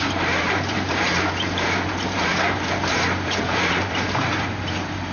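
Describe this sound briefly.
Diesel engines of heavy machinery running steadily.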